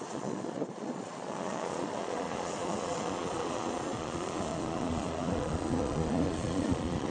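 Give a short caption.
A John Deere tractor's diesel engine running with its rotary brush sweeping water off a wet track, a steady mechanical rumble and rushing hiss that grows louder as it approaches.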